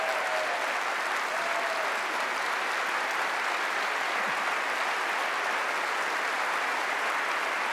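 Large audience applauding steadily: dense, sustained clapping from a packed hall, an ovation at the close of a speech.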